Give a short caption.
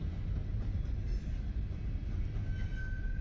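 Freight train cars rolling past with a steady low rumble.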